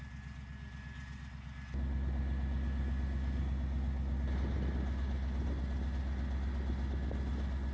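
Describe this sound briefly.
PzH 2000 self-propelled howitzer's diesel engine idling steadily, with a faint high whine over it.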